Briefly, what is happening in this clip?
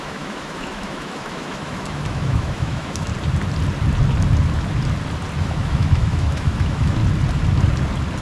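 Steady rain falling, heard through a window.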